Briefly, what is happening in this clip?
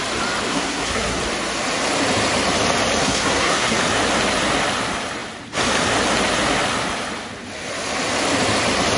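Water of a shallow rocky creek running over small cascades.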